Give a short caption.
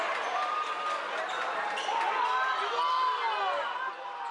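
A basketball bouncing and being dribbled on a hardwood gym floor, under a steady mix of many voices and shouts from players and spectators.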